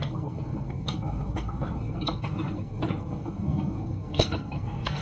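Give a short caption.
Two people eating noodles with forks from steel plates: faint, scattered clicks of the forks against the plates, with soft slurping and chewing.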